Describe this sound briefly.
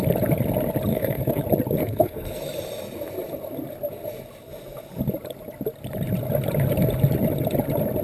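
Scuba diver breathing through a regulator, heard underwater.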